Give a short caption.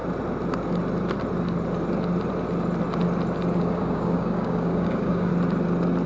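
An engine running steadily at an unchanging pitch, with small scattered clicks over it.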